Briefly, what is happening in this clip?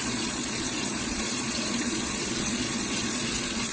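Bathroom sink tap running steadily, water hissing into the basin.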